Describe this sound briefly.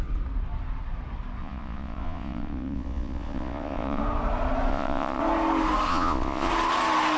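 Drift cars sliding through corners, their engines revving up and falling away with tyres squealing.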